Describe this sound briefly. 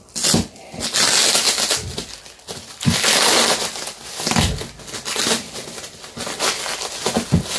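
Black plastic sheeting wrapped around a parcel being torn and crumpled by hand: irregular rips and crinkles that come and go.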